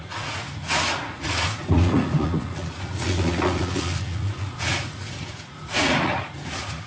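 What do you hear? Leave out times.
Sponges being squeezed and worked in a tub of foamy soapy water: wet squelching and splashing in irregular bursts, with a few louder splashes.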